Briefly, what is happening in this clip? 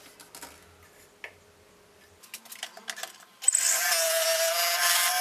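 Wood lathe running while a drill bit in a tailstock chuck bores into a spinning pine blank: a steady machine whine with the grinding of the bit cutting wood.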